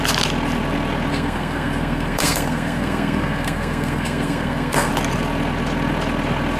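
Two sharp pops from a tranquilizer dart gun (air-powered capture gun) being fired, about two and a half seconds apart, with a fainter click about half a second in. A steady low hum runs underneath.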